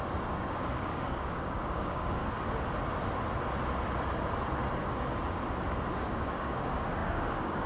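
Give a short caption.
Continuous traffic on a distant busy motorway: a steady low rumble and tyre hiss with no single vehicle standing out.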